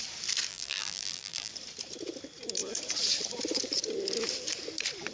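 Domestic pigeon cooing, a low rolling, pulsing coo that starts about one and a half seconds in and keeps going. Scattered sharp taps and clicks come before it.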